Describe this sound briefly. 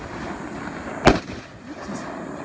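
Aerial fireworks going off shot after shot.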